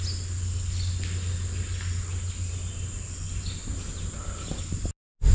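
Steady high-pitched insect drone over a low rumble, with a few faint chirps; the sound cuts out briefly near the end.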